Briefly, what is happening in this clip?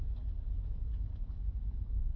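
Steady low rumble of a car's engine and tyres heard inside the cabin while driving slowly along a rough, narrow road.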